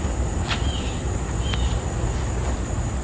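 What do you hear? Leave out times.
Late-summer outdoor ambience.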